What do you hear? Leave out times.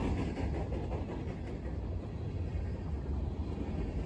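Covered hopper cars of a CSX manifest freight train rolling past close by.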